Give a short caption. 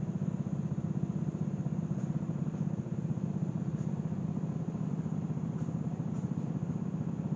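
Engine running steadily nearby, a continuous low drone with a fast, even firing beat and no change in speed.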